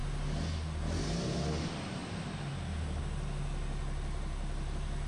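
Caterpillar C9 diesel engine of a Sterling truck running steadily, revved up once about half a second in and then settling back to its steady run.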